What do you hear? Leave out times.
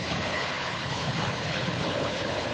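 Boeing 737-800's CFM56-7B turbofan engines at takeoff thrust through the takeoff roll and liftoff, a steady jet roar.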